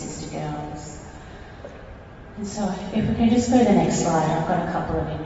neoscenes: Talking Blak - Tony Birch - neoscenes: Talking Blak - Bindi Cole